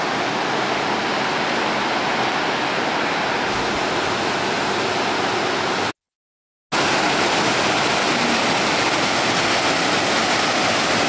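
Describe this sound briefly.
Rushing river water through the rapids of the South Esk River in Cataract Gorge, a steady even rush.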